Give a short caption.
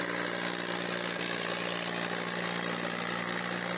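Escort 340 tractor's diesel engine pulling a disc harrow through the soil under heavy load.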